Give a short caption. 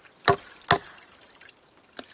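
Wooden baton knocking on the spine of a Fallkniven TK2 knife, driving the blade down through a stick of firewood about 3 cm thick to split it in half.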